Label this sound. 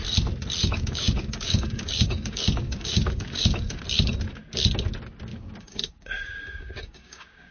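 socket ratchet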